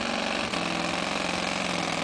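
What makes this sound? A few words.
truck engine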